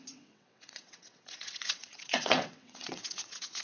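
Thin plastic blind-bag wrapper crinkling and tearing as a small toy figure is unwrapped by hand, in irregular bursts after a brief lull in the first second or so.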